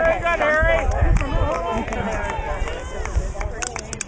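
Indistinct sideline chatter: several spectators' voices talking over one another, with no words clear enough to make out.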